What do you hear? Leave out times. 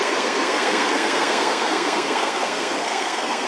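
Ocean surf rushing and washing in a steady, even hiss, with no single wave crash standing out.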